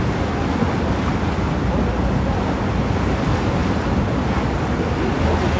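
Steady wind and sea noise from aboard a moving ship: wind on the microphone over the rush of the water.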